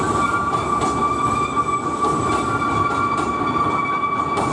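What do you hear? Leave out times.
Oigawa Railway Ikawa Line train, a Toby-liveried locomotive hauling red coaches, rolling across a steel truss bridge with a steady rumble and a held, high-pitched wheel squeal.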